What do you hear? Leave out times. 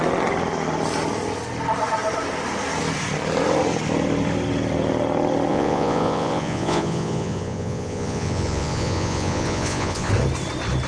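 Diesel semi-truck tractor unit revving hard again and again as it spins doughnuts on pavement.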